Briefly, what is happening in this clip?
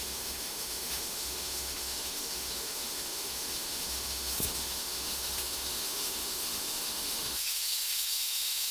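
Masala-coated jackfruit pieces frying in shallow oil in an aluminium pot.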